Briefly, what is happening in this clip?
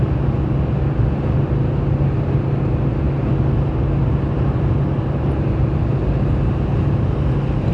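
Steady sound of a car driving: a low engine hum under tyre and road noise.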